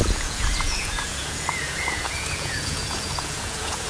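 A dog eating from a bowl on the ground, with a string of small clicks and crunches from the food and a few low thumps in the first second. Birds chirp faintly in the background.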